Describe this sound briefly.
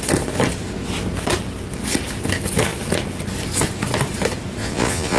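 A tarot deck being shuffled and handled by hand.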